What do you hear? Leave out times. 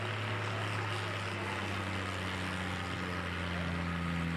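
Massey Ferguson 95X tractor's 5.8-litre six-cylinder Perkins diesel running steadily.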